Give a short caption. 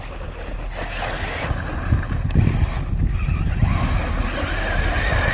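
TP-Power 4050 2200kv brushless motor on 6S LiPo driving an RC buggy on sand, whining and rising and falling in pitch as the throttle is worked, with a few brief drop-outs.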